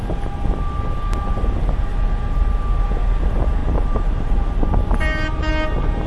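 Steady low rumble of a loaded container ship passing close by, mixed with wind buffeting. About four and a half seconds in, a short horn toot sounds in two quick parts.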